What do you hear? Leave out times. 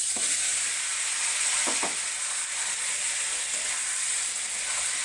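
Boiled potatoes frying in hot oil in a kadhai.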